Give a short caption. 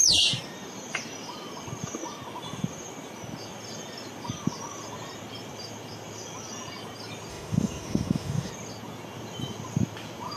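Squirrel calling.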